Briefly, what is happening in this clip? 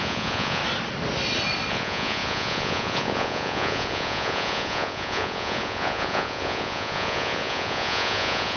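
Coal hopper wagons rolling past at close range.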